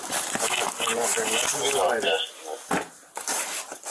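Indistinct, unworded voices over rustling close to the microphone, with a few sharp clicks.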